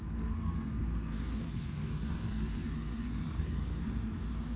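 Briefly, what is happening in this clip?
Compressed-air spray gun (SATA Jet 5000 RP, 1.3 mm tip) hissing as it sprays Glasurit 100 Line paint. It runs in three long passes.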